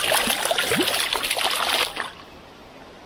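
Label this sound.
water splashing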